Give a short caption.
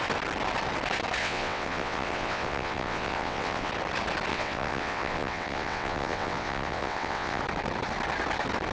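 A moving train heard from on board: steady loud rushing and rattling of the running train, with wind buffeting the microphone.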